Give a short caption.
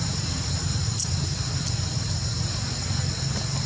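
Outdoor ambience.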